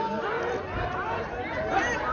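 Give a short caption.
A crowd's voices talking over one another, an unbroken babble of overlapping speech with no single clear speaker.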